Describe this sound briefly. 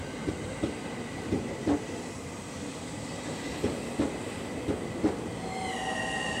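JR East E231 series electric train pulling out and accelerating past: a whine from its drive in several tones that shift in pitch, with the wheels clicking over rail joints.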